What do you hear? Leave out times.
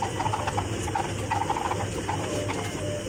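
A spoon stirring thin batter in a plastic measuring jug, knocking and scraping against the sides in a scatter of light, quick clicks.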